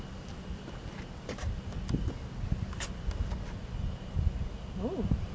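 Wind rumbling on the microphone, with a few light clicks and a faint steady high whine.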